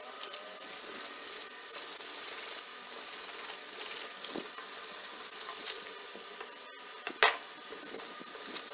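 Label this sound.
sandpaper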